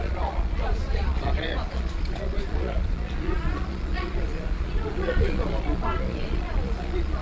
大埤路, 冬山鄉得安村 - Chat
Chat, Tourist, Tourist Scenic Area, Traffic Sound
Sony PCM D50+ Soundman OKM II
Dongshan Township, Yilan County, Taiwan, July 2014